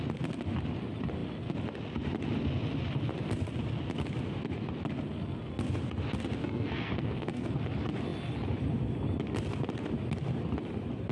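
Aerial fireworks going off in quick succession: a dense, continuous barrage of shell bursts with many sharp cracks throughout.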